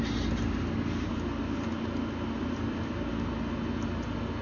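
Steady low hum of background noise, with a few faint clicks.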